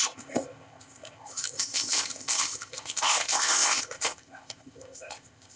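Trading card pack wrappers being torn open and crinkled: one loud rip at the very start, then a couple of seconds of repeated ripping and rustling in the middle.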